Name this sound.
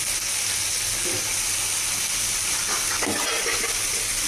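frying food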